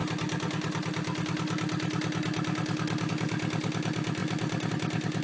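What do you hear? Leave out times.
Yanmar 2GM two-cylinder marine diesel started from its panel.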